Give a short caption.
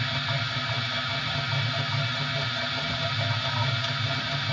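3D printer running, a steady hum and whine of its motors and fans.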